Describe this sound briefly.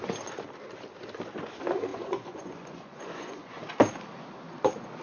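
Rustling and scraping of a hard-shell fishing rod bag being lifted out of a cardboard box.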